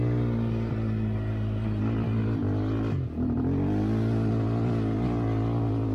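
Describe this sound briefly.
ATV engine running under changing throttle on a trail climb, its pitch rising and falling.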